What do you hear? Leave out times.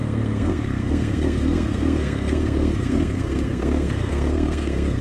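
A 2019 KTM 450 dirt bike's single-cylinder four-stroke engine running at a fairly even throttle, heard from a helmet-mounted camera. Rattling and scraping come from the bike working over a rocky trail.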